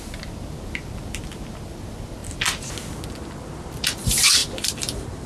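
Scissors snipping through thin plastic sheet to cut out a small round hole. There is one sharp snip a little under halfway through, then about a second and a half later a louder half-second cut as the plastic crinkles, with faint clicks in between.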